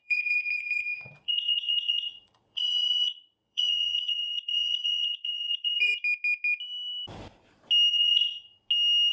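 SAFE-TECH carbon monoxide and smoke alarms sounding their built-in sounders on test-button presses: loud, shrill beeps in shifting patterns (rapid chirps, trains of short beeps, then long evenly spaced beeps). A single knock about seven seconds in.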